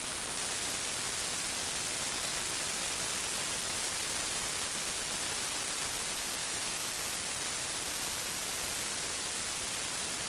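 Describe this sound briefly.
Steady, loud, even hiss of air rushing over the microphone of an onboard camera mounted under the wing of an 800 mm Airfield T-28 Trojan electric RC plane in flight; no motor tone stands out from the hiss.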